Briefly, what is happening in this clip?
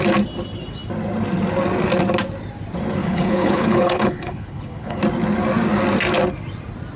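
Plastic toy construction trucks rolling across a plywood board.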